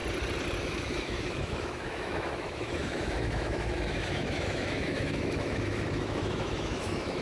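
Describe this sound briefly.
Road traffic passing close by: car and truck engines and tyres swell and fade as vehicles go past.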